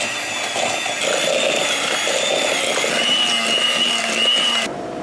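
Electric hand mixer running, its beaters creaming butter in a plastic bowl, with a steady high motor whine that cuts off near the end.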